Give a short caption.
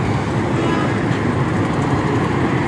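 Steady low rumble of vehicle noise, even throughout, with no distinct events.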